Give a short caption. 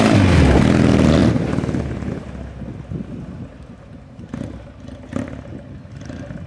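1964 Norton Atlas 750's parallel-twin engine as the motorcycle rides past.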